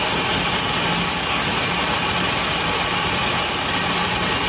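Metal lathe running steadily as it turns the dish into the crown of an aluminium piston.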